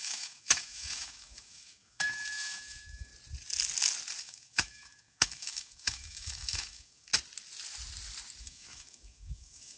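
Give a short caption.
Dry, dead asparagus ferns and weeds rustling and crackling as they are pulled up and broken by hand, with many sharp snaps of brittle stalks.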